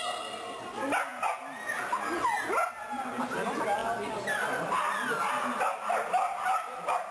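A dog yipping and barking repeatedly in short, rising-and-falling calls, mixed with people's voices.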